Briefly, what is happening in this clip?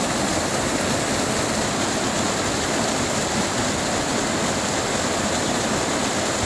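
Small waterfall pouring over rocks and splashing into a shallow pool: a steady rush of water.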